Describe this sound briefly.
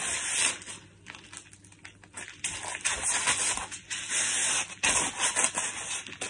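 Bare feet treading and grinding crushed crisps into crumbs on a hard tiled floor: a dry crunching and scraping in uneven bursts, broken by a couple of short pauses.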